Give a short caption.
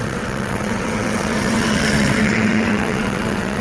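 Road traffic.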